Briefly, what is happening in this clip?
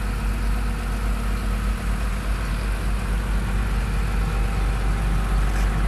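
Excavator-mounted auger drilling rig's diesel engine running steadily.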